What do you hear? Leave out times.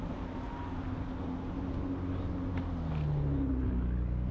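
Road and wind rush from riding through city traffic, with a nearby car's engine accelerating.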